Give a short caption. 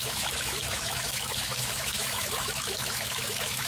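Two-tier cast-stone garden fountain running: water splashing and trickling steadily from the upper bowl into the lower basin, with a low steady hum underneath.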